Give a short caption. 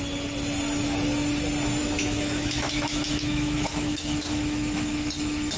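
Kulukki sarbath being shaken in a glass capped with a steel tumbler.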